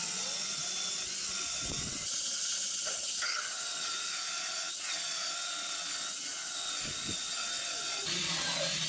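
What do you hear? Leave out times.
A 1050 W electric hand drill, mounted in a drill stand, running steadily while it drives a hole saw into a block of wood.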